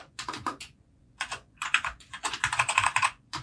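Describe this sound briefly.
Typing on a computer keyboard.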